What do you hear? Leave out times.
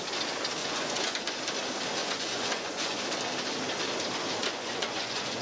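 Steam locomotive 434.1100, a Škoda-built 2-8-0, running, heard from inside its cab: a steady, dense clatter of running gear and wheels on the rails.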